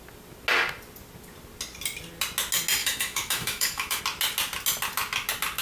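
Egg whites being beaten with a fork in a ceramic bowl: a fast, even run of fork-on-bowl clicks starting about two seconds in. A single sharp knock comes about a second in, as something is set down on the table.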